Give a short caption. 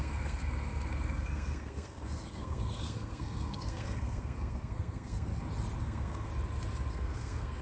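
Scania S tractor unit's diesel engine idling steadily.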